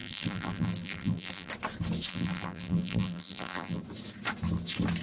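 Pages of a large photobook being turned and handled: repeated soft paper rustles with light knocks of the book and hands.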